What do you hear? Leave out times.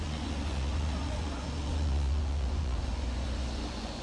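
City street ambience: a steady low rumble, from traffic or wind on the camera microphone, under the voices of passers-by.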